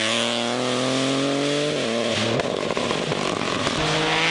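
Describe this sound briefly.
Rally car engine at high revs, the pitch climbing and dropping several times as it is driven hard through the gears.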